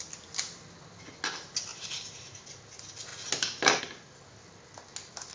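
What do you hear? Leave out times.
Plastic parts of a scale model aircraft kit being handled and pressed together, with hobby tools set down: irregular sharp clicks and taps with soft rustling between them.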